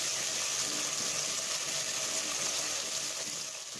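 Onion paste and ginger-garlic paste sizzling in hot oil in a nonstick pot, stirred with a wooden spatula. The hiss is steady and fades out near the end.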